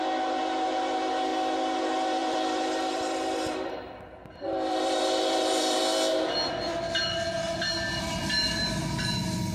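CSX GE ES44AH diesel locomotive's air horn sounding for a grade crossing: a long blast of about four and a half seconds, a brief break, then a second blast of about two seconds. After the horn stops, the locomotive and its double-stacked container cars pass close by with a steady rumble of engine and wheels on the rails.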